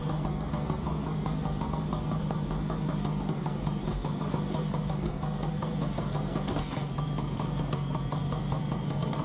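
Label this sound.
moped engine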